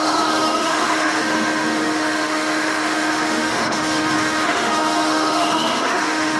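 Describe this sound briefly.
Hoover Elite 600 upright vacuum, a 6-amp motor with a nine-blade fan and a brush roll, running steadily while it is pushed back and forth over carpet. A constant motor hum and whine over air rush.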